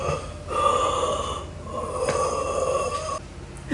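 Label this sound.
human voice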